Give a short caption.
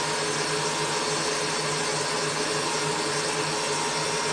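Electric stand mixer running steadily at one constant speed, with a whisk whipping egg whites (albumin) for marshmallow.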